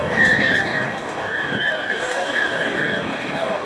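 Ford Fiesta ST's tyres squealing through a hard cornering turn, one long wavering squeal that starts just after the beginning and fades out near the end, with the car's engine running under load beneath it.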